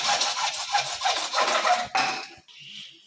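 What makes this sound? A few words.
hacksaw blade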